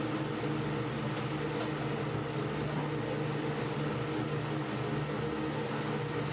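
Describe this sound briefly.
Steady mechanical hum of kitchen ventilation running beside a stove where butter sauce simmers in a pan, with a few light clicks of utensils.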